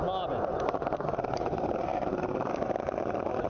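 Loud, steady rumble of wheels rolling over pavement and wind buffeting the microphone while riding along, with scattered clicks. A brief voice sounds about half a second in.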